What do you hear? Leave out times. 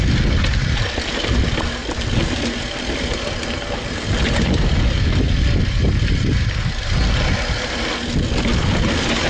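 Wind rushing over a GoPro's microphone, with the rumble and rattle of a 2014 Yeti 575 mountain bike rolling over a dirt trail. It rises and falls with speed, and a few sharp knocks come from bumps.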